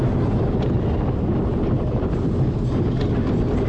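Vekoma mine train roller coaster running along its steel track, heard from the back car: a steady, loud wheel rumble and rattle, with a couple of sharp clicks.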